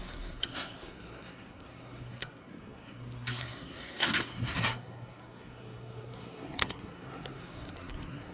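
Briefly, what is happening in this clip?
Spinning reel being worked by hand.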